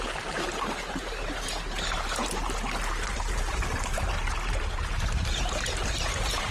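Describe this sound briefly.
Wind buffeting the action camera's microphone as a steady low rumble, over sea water washing against shoreline rocks, with scattered faint clicks.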